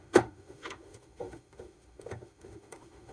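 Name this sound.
screwdriver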